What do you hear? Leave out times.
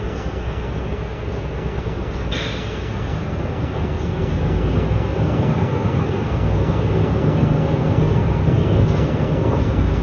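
Mercedes-Benz city bus heard from inside.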